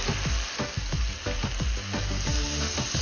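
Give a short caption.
Marinated chicken breasts sizzling in oil on a hot ridged grill pan, a steady frying hiss.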